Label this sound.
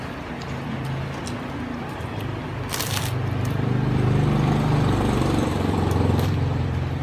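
vehicle engine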